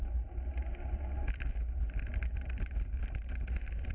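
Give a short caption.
Mountain bike ridden along a path and over rough forest ground: heavy wind rumble on the camera microphone with tyre noise and frequent clattering knocks as the bike jolts over bumps.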